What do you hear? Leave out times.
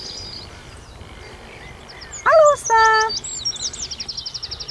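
Birds singing and trilling in open countryside.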